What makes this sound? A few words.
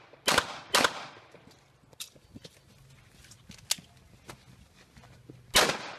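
pistol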